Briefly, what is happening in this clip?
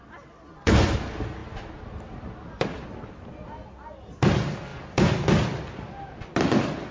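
Aerial firework shells bursting overhead: sharp booms, each trailing off in a rolling echo. They come in a quick cluster of four early on.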